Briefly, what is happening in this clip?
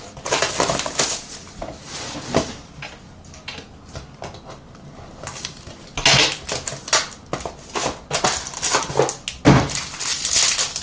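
Plastic shrink wrap crinkling and tearing as a sealed box of hockey cards is unwrapped, with the cardboard box scuffing and knocking as it is handled.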